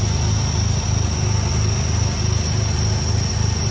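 Suzuki Jimny engine idling steadily with an even low pulse.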